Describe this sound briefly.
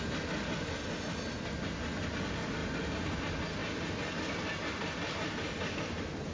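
Freight train cars rolling past at steady speed, a continuous sound of steel wheels on the rails.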